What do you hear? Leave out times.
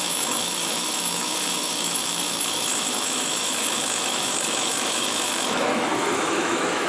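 Gas torch flame hissing on the cast iron body of a jack, heating the weld area.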